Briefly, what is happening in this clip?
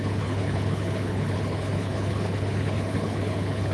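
Indesit IDC8T3 8 kg condenser tumble dryer running: a steady low hum over an even whirr from the turning drum and fan, unchanging throughout.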